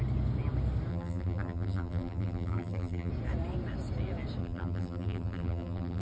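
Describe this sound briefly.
Steady low rumble of a moving road vehicle heard from inside: engine and tyre noise on the highway.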